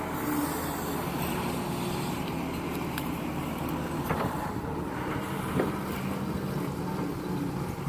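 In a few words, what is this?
excavator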